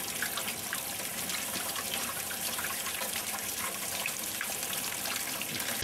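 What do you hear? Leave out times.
Well water running and trickling through a jug that releases its dissolved methane, with scattered faint ticks and drips.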